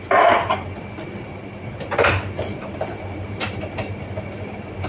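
Screwdriver and screw clicking and scraping against the printer's plastic and metal parts as a screw is fitted into the carriage assembly, in a few short separate clicks, the loudest just after the start and about two seconds in.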